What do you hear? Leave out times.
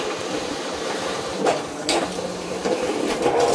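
Apple StyleWriter inkjet printer printing a test page: a steady hum with a few separate clicks as the paper is drawn in.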